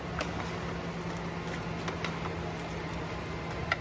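Metal utensils clinking a few times against steel cooking pots, the last clink the sharpest, over a steady low mechanical hum.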